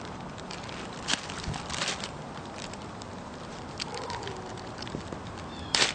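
Clear plastic bag crinkling in the hands as it is handled and opened: scattered crackles, with a louder burst of crinkling near the end.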